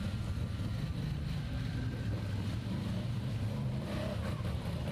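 Quad bike (ATV) engines running under throttle as the machines climb a steep bank out of a creek bed, one after another.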